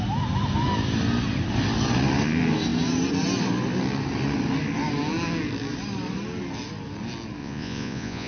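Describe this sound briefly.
A big pack of enduro dirt bikes revving through a dirt corner, many engines at once with their pitches rising and falling over one another.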